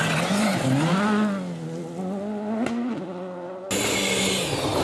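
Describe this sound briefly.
Rally cars passing at speed on a gravel stage, one after another, among them a Skoda Fabia R5. The engines rise and drop sharply with gear changes and throttle lifts, with gravel spraying from the tyres. The passes are joined by abrupt cuts.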